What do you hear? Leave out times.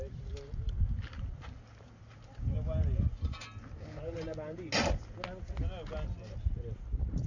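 Manual earthwork in dry, stony soil.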